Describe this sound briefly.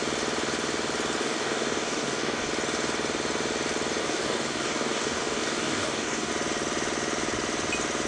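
Diesel engines of MHU-83 munitions lift trucks running steadily with an even knocking rhythm.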